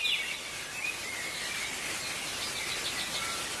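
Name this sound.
birds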